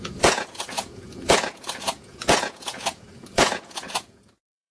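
Remington 870 Express Tactical 12-gauge pump-action shotgun firing birdshot, four shots about a second apart, with fainter clacks between them. The sound cuts off abruptly near the end.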